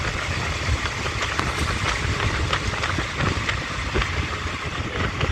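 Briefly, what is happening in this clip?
Passenger train running along the track, heard from inside the carriage: a steady rumble and rattle of wheels on rails.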